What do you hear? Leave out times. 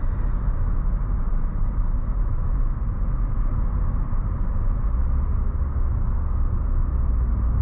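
Steady road noise of a car driving on a city highway, engine and tyre hiss without a break.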